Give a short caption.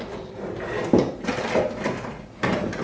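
A child rummaging through markers and art supplies.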